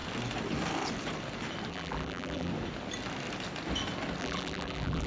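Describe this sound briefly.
Wind buffeting the microphone in repeated low gusts, over faint talk from people in the background.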